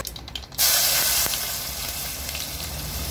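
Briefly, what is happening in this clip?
Sliced onions, green chillies and pandan leaves sizzling in hot oil in a clay pot, stirred with a coconut-shell ladle.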